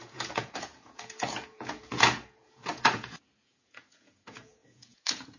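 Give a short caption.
Plastic clicks, knocks and rattles of a toy crane's housing and motor gearbox being handled and pulled apart by hand.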